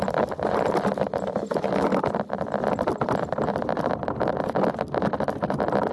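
Steady engine and road noise inside a moving vehicle, with continual clicking and rattling through it.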